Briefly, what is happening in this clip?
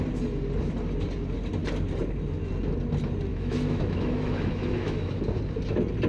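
Steady low rumble of heavy diesel machinery working a scrap yard, with occasional clanks of scrap metal being unloaded.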